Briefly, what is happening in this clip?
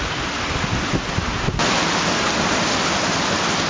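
Heavy rain falling in a steady downpour, a dense even hiss.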